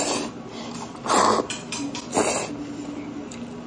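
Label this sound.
noodle slurping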